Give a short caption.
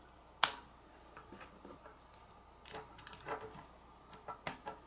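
Plastic K'nex rods and connectors being handled and snapped together on a wooden tabletop: faint, irregular clicks and small knocks, a few of them sharper than the rest.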